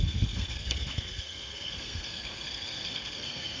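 Radio-controlled crawler truck's electric motor whining steadily as its wheels spin in snow and the truck stays stuck, digging in. A low rumble in about the first second.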